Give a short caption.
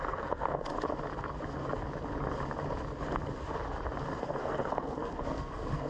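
Steady ride noise from a bicycle on a rough dirt trail: wind rushing over the action camera's microphone, with tyre rumble and small knocks and rattles from the bike.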